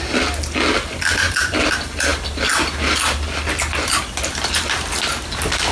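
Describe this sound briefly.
Crunchy fried rice crackers (Bonchi Age) being bitten and chewed: a faint, irregular run of crisp crunches.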